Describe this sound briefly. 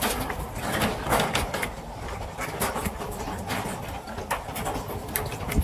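Caged minks moving and jumping up and down in wire-mesh cages: irregular knocks and rattles of the wire.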